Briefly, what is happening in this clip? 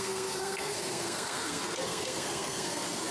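Loud, steady machinery noise.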